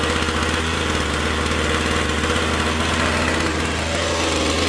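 Ryobi 25 cc two-stroke string trimmer engine idling steadily just after a cold start, left to warm up for a few seconds.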